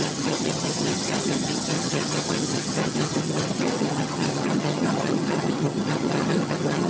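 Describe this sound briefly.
Steam locomotive working its train, heard close from the carriage just behind it: continuous hissing steam and exhaust mixed with the run of wheels on the rails.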